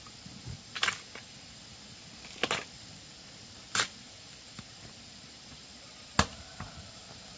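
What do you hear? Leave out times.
Digging tool chopping into packed earth.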